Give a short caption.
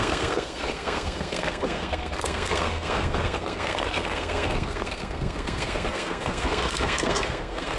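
Mountain bike being ridden along singletrack over thin snow and mud: a steady rough tyre-and-trail noise with scattered rattles and knocks from the bike, over a low wind rumble on the camera microphone.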